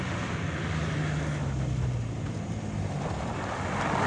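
Car engine running under way during a drift run on lake ice, its low note sagging a little over the first few seconds and then holding steady, with a rushing noise that swells near the end.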